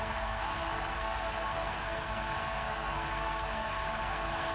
Soundscapes > Urban
Dunkerque StationEpuration
Sewage treatment plant in Dunkerque; general industrial atmosphere, with a few harmonics. A Bicycle is passing at +/- 2'. Some cicadas in the background. EM272 electret omni mics in AB stereo
atmosphere, Dunkerque, industrial, industry